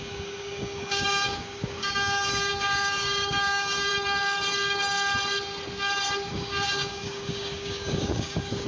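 CNC router spindle running with a steady whine while its bit carves a relief pattern into a wood panel, with crackling of the cut underneath. From about a second in, a shriller, ringing whine with several tones comes in and breaks off in stretches until about six and a half seconds in.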